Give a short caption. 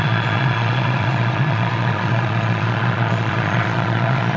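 Diesel locomotives hauling a loaded coal train, heard from afar as a steady, unbroken low drone with a few faint steady tones above it.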